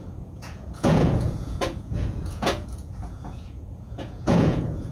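The old barn clunking in the wind: two heavy door-like bangs, about a second in and near the end, with a few lighter knocks between them.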